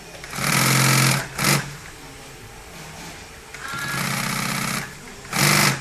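Pfaff industrial sewing machine stitching in short runs, starting and stopping about five times, each run a second or less, as material is guided under the needle.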